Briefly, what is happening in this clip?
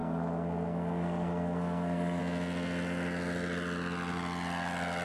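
Ultralight aircraft engines and propellers running.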